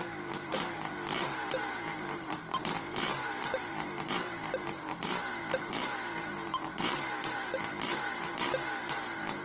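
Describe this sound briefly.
Motorcycle engines revving and running.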